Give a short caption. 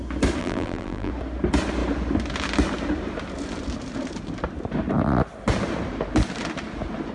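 Fireworks exploding.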